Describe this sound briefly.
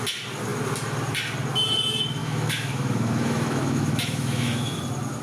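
A metal spatula or ladle knocking against a steel wok.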